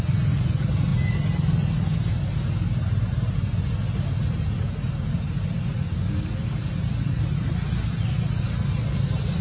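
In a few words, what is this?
ambient rumble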